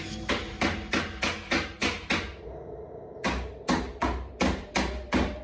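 A rapid, evenly spaced series of sharp knocks, about three a second, that stop for about a second midway and then start again.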